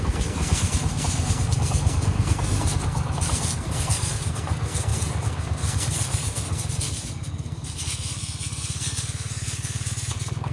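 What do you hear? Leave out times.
Single-cylinder diesel engine of a three-wheeled công nông farm truck running steadily while hauling a load, with a rapid, even chugging.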